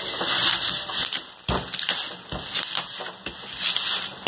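Hands sweeping over a diamond painting canvas under its clear plastic film, with soft rustling, crinkling and small clicks. A short knock near the end.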